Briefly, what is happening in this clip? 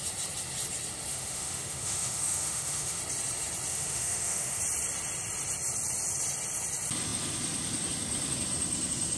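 UH-60 Black Hawk helicopters running on the ground, a steady engine and rotor noise.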